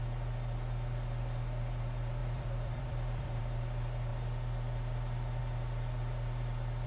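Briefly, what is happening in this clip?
Metal lathe running steadily, its motor and spindle turning a shim stack pressed between the chuck fixture and the tailstock.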